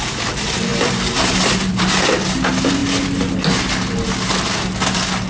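Thin plastic packaging wrap being pulled and crumpled by hand off a roller shade tube: a few irregular rustles and crinkles, over a faint steady low hum.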